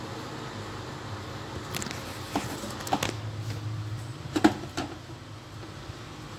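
Scattered clicks and knocks of a stainless-steel mixer-grinder jar and its plastic lid being handled and set onto the motor base, the loudest knock about two-thirds of the way through. The motor is not running.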